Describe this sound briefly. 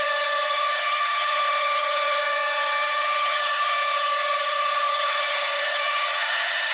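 Router spindle of a Lee Hyun multi-wood machine cutting a moulding profile along the edge of a long wooden board: a steady high whine over the rushing noise of the cut.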